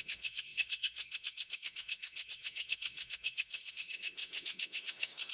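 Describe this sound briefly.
Walang kecek bush cricket stridulating: a continuous, high-pitched trill of very rapid, evenly spaced pulses at a fast, tight tempo.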